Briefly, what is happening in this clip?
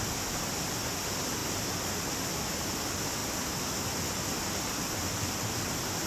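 Stream water rushing steadily over rocks in a small cascade, with a steady high-pitched hiss above it.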